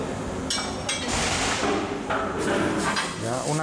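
Hammer striking steel chassis tubing and jig fixtures, metal on metal. Two sharp ringing blows come about a second in, and a few more near the end.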